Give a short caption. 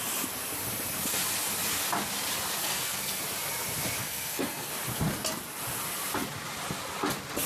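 Automatic bottle filling and packing line machinery running: a steady hiss with frequent sharp clacks and knocks, and stretches of brighter hissing.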